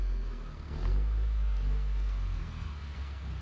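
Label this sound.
car engine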